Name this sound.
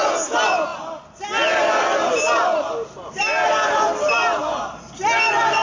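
crowd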